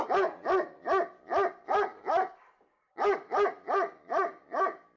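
A dog barking in a fast, even series of about two to three barks a second, each bark rising and falling in pitch. After seven barks there is a short pause near the middle, then five more.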